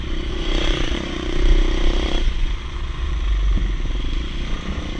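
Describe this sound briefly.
Dirt bike engine running on a wooded trail ride.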